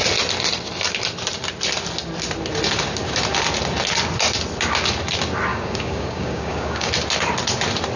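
Plastic packets crinkling as they are handled, with many irregular sharp clicks and crackles.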